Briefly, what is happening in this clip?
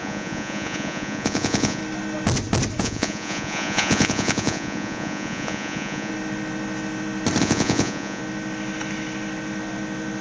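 A LAV-25 light armored vehicle's turret gun firing repeated short bursts of several rounds each. The shots sound over a steady drone from the running vehicle.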